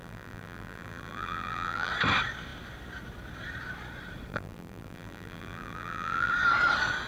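Brushless motor of an Arrma Talion BLX 6S radio-controlled car whining up in pitch as it speeds at a wooden ramp, then a sharp knock as it hits the ramp and launches; this happens twice, with a smaller click between the two runs.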